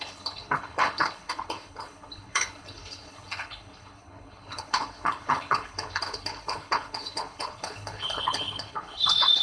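A spoon stirring besan dhokla batter in a glass bowl, clicking and scraping against the glass, busier from about four and a half seconds in, as baking soda is mixed in to make the batter foam. Near the end, a short high-pitched chirping tone sounds twice.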